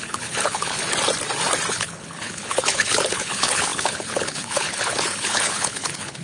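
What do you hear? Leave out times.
Wet, gritty sand-like lumps squeezed and crumbled by hand in a plastic tub of muddy water: irregular crumbling and crackling, with splashes and trickles as pieces and water fall back in.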